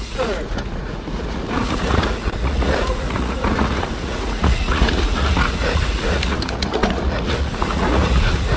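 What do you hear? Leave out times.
Mountain bike descending a dirt forest singletrack at race speed: wind buffeting the microphone over the steady rattle and clatter of the bike and its tyres on the dirt.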